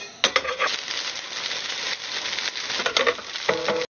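Gnocchi frying in a pan over a gas burner: steady sizzling with scattered clicks and knocks as the pan is shaken, cutting off suddenly near the end.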